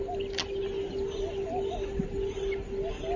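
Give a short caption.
Birds chirping over a steady, pulsing hum.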